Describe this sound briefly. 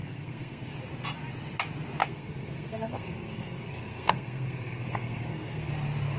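A metal cleaver clicking and knocking against a ceramic bowl and a cutting board as chopped chili is tipped into the bowl and calamansi is cut: about seven short sharp clicks, scattered, over a steady low background hum.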